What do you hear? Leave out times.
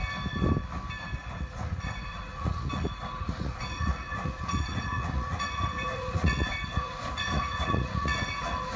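Strasburg Rail Road No. 90, a 2-10-0 Decapod steam locomotive, blowing its steam whistle in four blasts as it pulls its passenger train into the yard: long, long, short, long, the pattern of a grade-crossing signal. Its bell rings steadily throughout, over the low rumble of the train drawing closer.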